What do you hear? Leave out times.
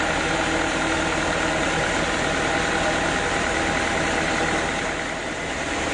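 Band sawmill running steadily, its motor and band blade turning with no cut being made.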